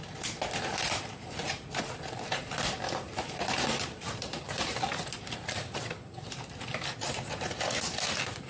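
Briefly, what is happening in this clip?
Aluminium foil crinkling and rustling as it is peeled open and unwrapped by hand, in an irregular run of sharp crackles.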